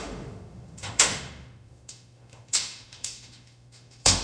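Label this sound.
truck body drawer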